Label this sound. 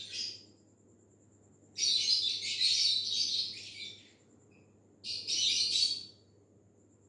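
bird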